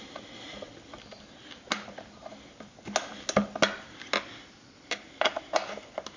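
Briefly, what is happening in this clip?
Metal hand tool work on a motorcycle's air cleaner cover: a hex key turning in the cover bolts and tapping against metal, giving irregular clicks, clinks and scrapes.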